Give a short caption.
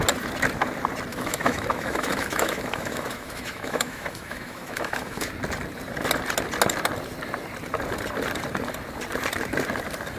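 Specialized Enduro mountain bike descending a dirt trail at speed: continuous tyre and wind noise with frequent sharp clacks and rattles as the bike hits bumps and roots.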